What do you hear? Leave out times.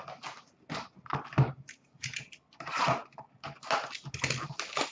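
Trading card pack wrappers being torn open and crinkled, with cards shuffled in the hands: a run of irregular rustling and tearing noises with short pauses between them.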